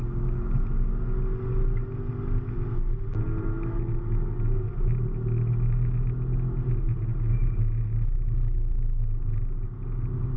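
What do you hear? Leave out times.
Chevrolet Camaro SS's V8 engine at speed on track, heard from inside the cabin, its revs repeatedly rising and falling with the throttle.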